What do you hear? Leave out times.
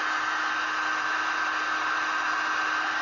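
Heat gun blowing hot air steadily to shrink heat-shrink tubing over a soldered wire splice.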